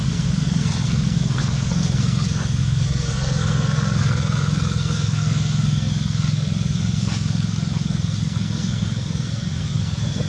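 A steady low engine hum, with a few faint ticks over it.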